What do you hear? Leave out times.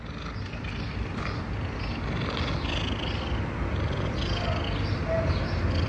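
Domestic cat purring steadily while being scratched on the chin and head.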